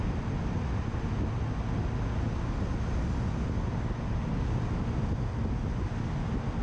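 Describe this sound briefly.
KTM Duke 125's single-cylinder engine running steadily at cruising speed, buried in heavy wind rush on the unshielded microphone. Surrounding car traffic echoes in a road tunnel.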